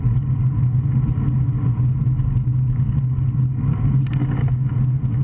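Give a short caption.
Steady wind and road noise picked up by a Garmin VIRB action camera's microphone on a moving road bike.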